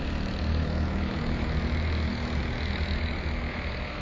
walking in the Street, Traffic Sound, Sound from construction
Kaohsiung City, Taiwan, 14 May